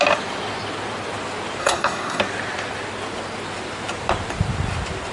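Light wooden clicks and taps of thin bars being pushed by hand into the slots of a wooden beehive frame, about five sharp clicks spread out, with a brief low rumble of handling a little after the last one.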